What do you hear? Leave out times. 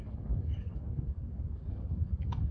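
Wind rumbling on the microphone.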